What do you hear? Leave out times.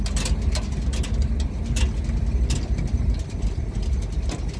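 Pickup truck driving over a rough dirt road, heard from its open cargo bed: a steady low engine and road rumble with frequent sharp knocks and rattles from the metal bed.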